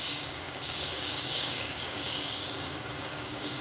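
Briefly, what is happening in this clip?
Mustard greens boiling hard in an aluminium pot: a steady bubbling hiss with crackle.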